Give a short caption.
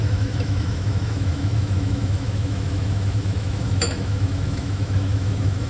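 Chopped onion, capsicum and carrot sizzling as they are stir-fried in a non-stick pan, with a spatula pushing them around and a few sharp taps of the spatula against the pan. A steady low hum runs underneath.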